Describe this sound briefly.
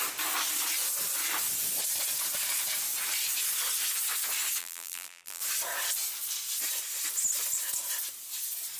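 Compressed-air blow gun on a coiled shop air hose hissing loudly as it blows grinding dust off the workpiece.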